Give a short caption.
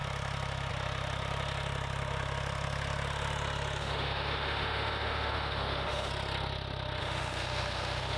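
Diesel farm tractor running steadily while pulling a rotavator through the soil.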